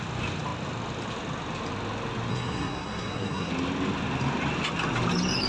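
City bus engine running, its pitch rising and growing louder over the last few seconds as the bus accelerates. A few sharp clicks and a brief high squeak come near the end.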